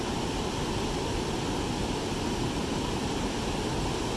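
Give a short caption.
Steady rush of water from a large, high waterfall in heavy flow, plunging over a wide rock ledge into a gorge.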